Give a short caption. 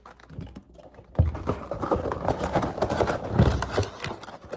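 Cardboard figure box and clear plastic packaging being handled.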